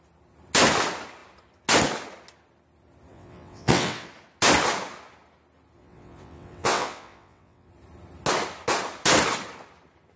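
Saiga-12 semi-automatic shotgun firing 1 oz slugs: about nine loud shots at irregular spacing, with a quick string of three near the end, each with a brief echo.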